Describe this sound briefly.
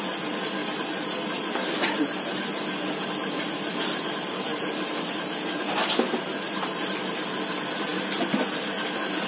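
A metal spoon and batter scoop scraping and clinking against a stainless steel pot as cake batter is stirred and scooped, in scattered short strokes. Under them runs a steady hiss.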